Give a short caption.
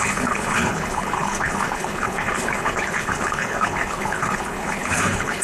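Thin fish curry simmering in a kadai, bubbling with many small pops.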